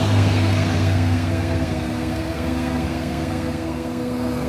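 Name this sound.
forklift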